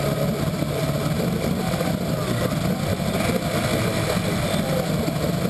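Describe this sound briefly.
1964 Evinrude Starflite two-stroke outboard motor running steadily with its lower unit in a test barrel of water.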